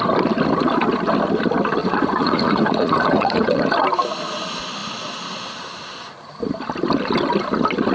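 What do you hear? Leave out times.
Scuba diver breathing through a regulator underwater.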